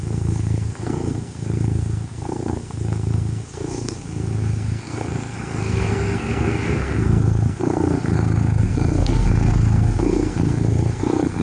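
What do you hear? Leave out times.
Domestic cat purring while being stroked: a faint low buzz that swells and eases with each breath in and out.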